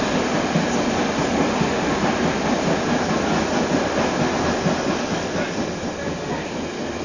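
Interior running noise of a Berlin U-Bahn D57 prototype car in the tunnel: a steady rumble of wheels on rail and motor noise, with some clickety-clack of wheels over rail joints. It grows a little quieter near the end.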